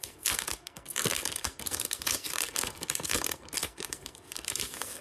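Clear plastic cello sleeve crinkling as it is opened and a sticker sheet is slid out of it: a dense run of sharp crackles that dies down near the end.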